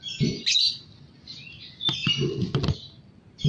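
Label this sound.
bird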